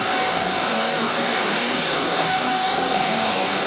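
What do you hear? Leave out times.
Forklift running while it is driven and steered: a steady mechanical hum with a faint whine over it.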